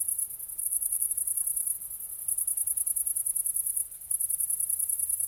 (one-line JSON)
{"title": "brandenburg/havel, kirchmöser, nordring: garden - the city, the country & me: crickets", "date": "2014-08-04 00:53:00", "description": "crickets, upcoming wind, frogs in the distance\nthe city, the country & me: august 4, 2014", "latitude": "52.39", "longitude": "12.44", "altitude": "29", "timezone": "Europe/Berlin"}